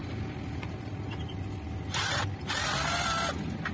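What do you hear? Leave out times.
Plastic scraping and creaking as a screwdriver pries apart the two halves of a cordless grass trimmer's plastic battery-handle housing.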